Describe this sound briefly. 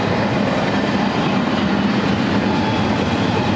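Double-stack container cars of a freight train rolling steadily past: the running noise of steel wheels on rail, with a steady low hum.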